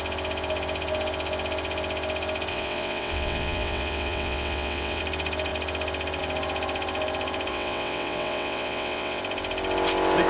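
Hydraulic press's pump motor running under load, a steady continuous hum whose deepest tone shifts about two and a half seconds in.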